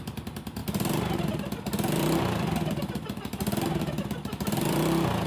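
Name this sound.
motorcycle engine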